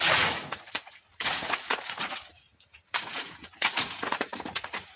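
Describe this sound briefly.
Thick, fleshy taro-like (badú) stalks being chopped and torn with a blade: a series of sharp cuts and snaps with leaves rustling between them.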